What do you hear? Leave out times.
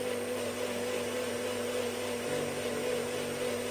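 Electric blender running at full speed, blending vegetables into a paste: a steady motor hum over a loud whirr, starting abruptly.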